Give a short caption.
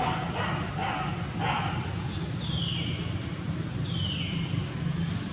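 Background animal calls: a few short barks in quick succession.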